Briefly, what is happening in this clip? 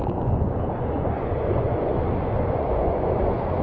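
Surf water rushing over and splashing against a board-mounted action camera.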